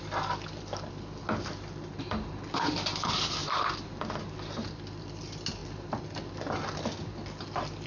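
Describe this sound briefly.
Hands rubbing and patting Chinese five-spice powder into the skin of a raw whole duck.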